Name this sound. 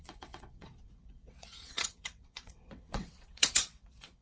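airsoft rifle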